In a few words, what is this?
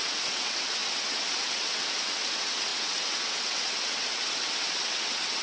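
rain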